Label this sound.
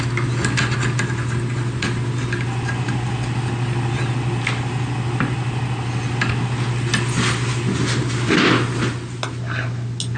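pen plotter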